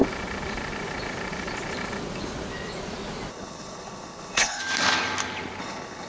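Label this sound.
air rifle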